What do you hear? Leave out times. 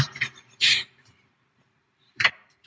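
Plastic-cased camera module and its mounting bracket knocking and clicking while being handled and fitted into the dash: a few sharp clicks.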